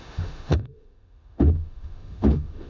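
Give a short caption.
A series of about a dozen hard mallet blows on a part inside a 4L60E transmission case.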